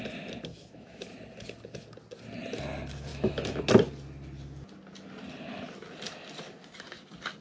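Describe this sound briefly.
Hands working a plastic kayak steering handle while threading a steel bicycle brake cable through it: many small clicks, taps and scrapes.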